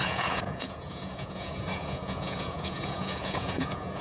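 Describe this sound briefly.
Dry red dirt being scooped, squeezed and crumbled by hand and falling back into a plastic basin: a steady gritty rustle of pouring grains, with a few sharp snaps along the way.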